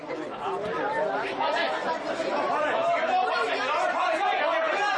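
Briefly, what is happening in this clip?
Spectators' chatter: several voices talking over one another, none clearly, with louder stretches now and then.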